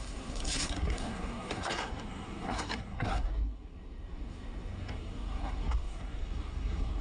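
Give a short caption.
Car running at idle with a steady low hum, heard from inside.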